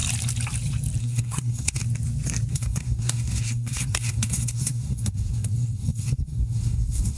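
Steady low electrical hum on the audio line, with irregular crackling clicks throughout.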